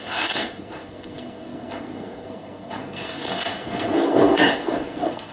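Kitchen handling sounds as goat cheese is turned in beaten egg in a glass bowl: soft rustles, then a sharp glass clink with a brief ring about four and a half seconds in, the loudest sound.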